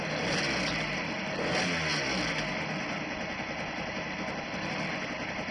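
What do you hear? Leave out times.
Small two-stroke petrol Blata engine of an RC trimaran running fairly steadily.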